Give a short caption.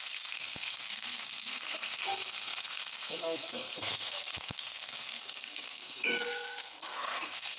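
Sliced onions sizzling steadily as they fry in hot mustard oil in a steel kadhai, with a few small clicks.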